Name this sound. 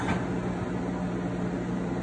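baking tray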